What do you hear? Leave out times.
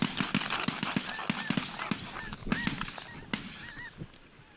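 Large flock of snow geese calling, a dense mass of overlapping high honks.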